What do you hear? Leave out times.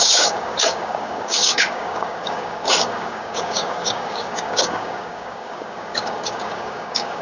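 Close-up eating sounds: noodles slurped and chewed, with a run of short wet mouth clicks and a few longer slurps.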